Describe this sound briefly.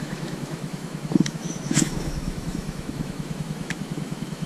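Fishing reel being cranked on a lure retrieve: a faint, rhythmic low purr with a few sharp clicks.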